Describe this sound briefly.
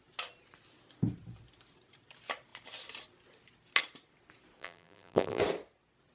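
Phillips screwdriver and small screws clicking and clinking against a 3.5-inch hard drive and the steel drive cage of a Dell PowerEdge T310 server as the drive is unscrewed and lifted out.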